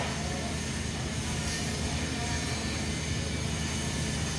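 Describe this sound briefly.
TIG welding arc on carbon steel pipe, running steadily with a high hiss over the low hum of the welding setup, with a few short clicks.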